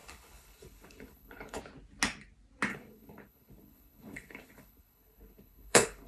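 Handling noise from a phone camera being turned around and repositioned: scattered irregular taps, rustles and knocks, the loudest a sharp knock about five and a half seconds in.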